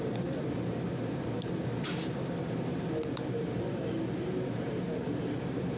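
The plastic clips of a Samsung Galaxy Mega's frame clicking free as a plastic opening tool pries around the phone's edge: several sharp clicks, two in quick succession about three seconds in, and a brief scrape of the tool about one and a half seconds in, over steady background noise.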